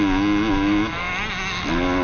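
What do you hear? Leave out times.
Off-road racing motorcycle engines revving up and down over and over as the throttle is worked.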